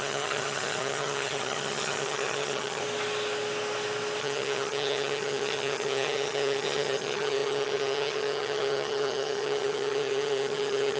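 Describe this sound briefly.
Giraffe Tools wall-mounted retractable vacuum running, a steady motor whine over the rush of air through the hose as its wand sucks up sheetrock dust and wood debris from a concrete floor.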